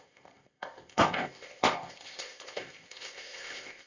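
Crinkling and crackling of a clear plastic bag being pulled from a cardboard box and handled, with two sharp, loud crackles at about one and two seconds in.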